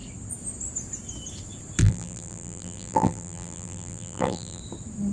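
A few sharp chopping knocks of a parang (machete) striking a tree stump: one loud strike about one and a half seconds in, then three lighter ones. A steady high drone of crickets runs underneath.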